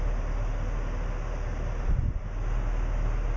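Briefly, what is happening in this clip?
Wiggins Marina Bull boat forklift running while lifting and placing a boat on its forks, a steady low engine rumble that shifts in level a few times as the lift works.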